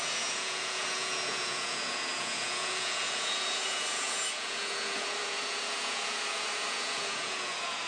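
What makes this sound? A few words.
table saw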